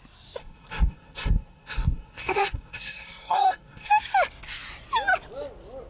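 Golden retriever whining in high, squeaky, falling whimpers mixed with breathy snuffling bursts as it noses into a hole it is digging. Before that come four dull thumps, starting a little over half a second in.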